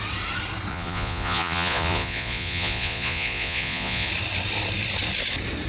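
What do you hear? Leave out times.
Battery-powered Plarail toy train whirring steadily as its small motor and gears drive it along plastic track.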